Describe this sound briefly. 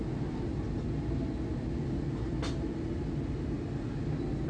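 SEPTA Market-Frankford Line Adtranz M4 subway train running through an underground station and tunnel, a steady low rumble of wheels on rail.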